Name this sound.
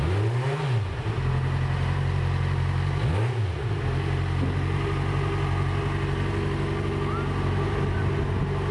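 motorcycle engine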